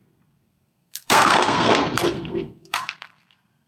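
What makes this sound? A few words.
pistol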